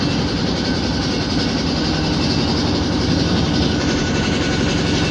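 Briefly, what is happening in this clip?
Motorboat engine running steadily, heard from on board.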